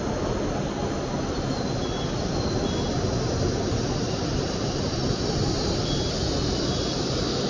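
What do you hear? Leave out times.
Shinkansen bullet train coming into the platform.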